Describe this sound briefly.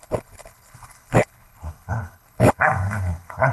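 A dog vocalising in play as it mouths and tugs at a shoe: short growly barks in about six bursts.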